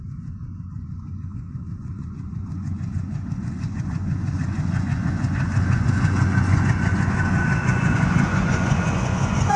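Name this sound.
train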